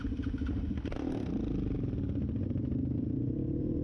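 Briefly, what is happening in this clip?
Yamaha Timberwolf 250 ATV's single-cylinder four-stroke engine running steadily while riding, its pitch rising and falling a little with the throttle.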